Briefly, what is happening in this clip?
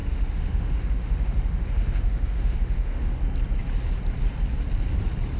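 Steady low rumble of wind buffeting the microphone, with the deep hum of a large container ship passing close by and water washing around the concrete armour blocks of the breakwater.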